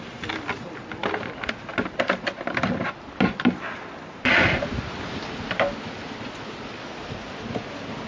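Carrots clattering in a plastic colander and plastic bowls knocked and set down on a wooden table: a quick run of sharp clicks and knocks. About halfway through this gives way to a steady outdoor hiss with a couple of light taps.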